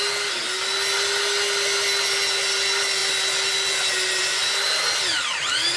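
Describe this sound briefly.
Electric rotary grater's motor spinning up and running steadily with a high whine while its spinning drum cone grinds dry fruits into powder.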